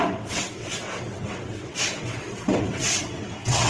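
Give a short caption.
A PVC pipe being pushed and worked into a heat-softened PVC pipe end by hand, giving irregular sharp knocks with short scraping rubs, about seven in all.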